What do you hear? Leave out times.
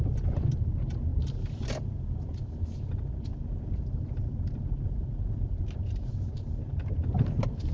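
Road and engine rumble inside a moving car's cabin, with scattered light clicks and knocks.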